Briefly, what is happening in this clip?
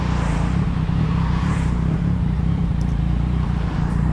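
Yamaha MT-09's three-cylinder engine running steadily through a loud aftermarket exhaust while the bike cruises slowly in traffic.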